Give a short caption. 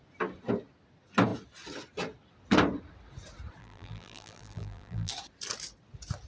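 Irregular clicks, knocks and clatter of hand tools and metal engine parts being handled while a Land Rover 200TDi engine's oil condenser is removed.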